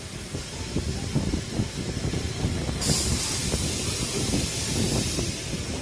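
A diesel city bus running at a stop, a steady low rumble with irregular low knocks. About halfway through, a steady hiss cuts in suddenly and lasts to the end.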